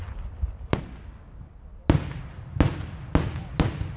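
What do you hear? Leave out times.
Daylight fireworks display: aerial shells bursting overhead in a rapid, irregular string of sharp bangs, each trailing off in echo.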